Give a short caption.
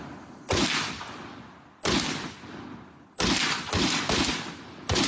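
M1919 Browning belt-fed machine gun firing .30-06 rounds.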